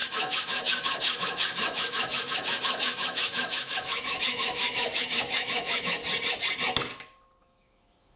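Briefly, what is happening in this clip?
A steel rod being abraded.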